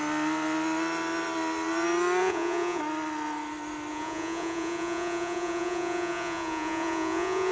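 Kawasaki superbike's inline-four engine at high revs, heard close up from an onboard camera at racing speed. It fades in at the start, its pitch climbs slightly and then dips briefly about two seconds in. It holds steady after that and rises again near the end.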